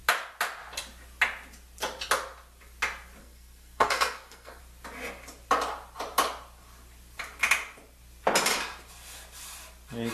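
Rapid-action clamps and wooden workpieces being handled and set down on a worktable with aluminium extrusion: an irregular string of sharp clicks and knocks, some with a short metallic ring.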